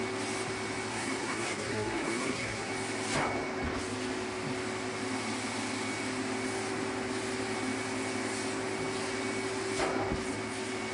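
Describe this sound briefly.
Carpet extraction machine's vacuum running steadily with a constant whine as the extraction wand is drawn across wet carpet, suction rushing through the wand and hose.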